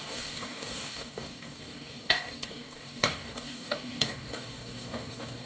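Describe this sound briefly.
Sliced ginger bubbling in thickened sugar syrup in a nonstick wok on medium heat, being made into candied ginger. Wooden chopsticks click sharply against the pan now and then as the slices are stirred.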